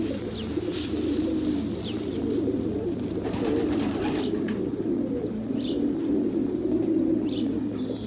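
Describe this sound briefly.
Pigeons cooing continuously in a steady low murmur, with many short high chirps of small birds over it.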